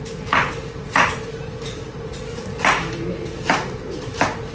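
Chef's knife slicing through fresh pineapple and knocking on the cutting board: five sharp knocks at uneven intervals.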